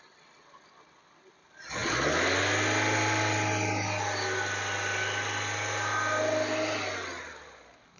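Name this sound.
car engine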